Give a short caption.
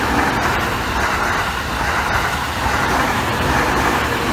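Japanese level-crossing warning bell ringing its rapid repeated dings.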